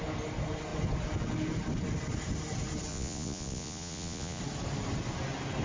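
Great Northern electric multiple unit running past along the platform: a steady low rumble of wheels on rail, with a high hiss that swells and fades around the middle.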